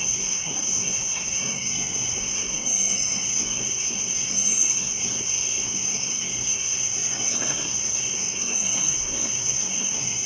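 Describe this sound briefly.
Chorus of crickets and other night insects: a steady high-pitched trill, with a regular pulsing chirp above it.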